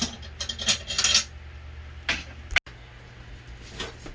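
Metal clinking and rattling in a few short bursts as tools and hardware are handled while an RV rooftop air conditioner is being swapped out, ending with one sharp click nearly three seconds in.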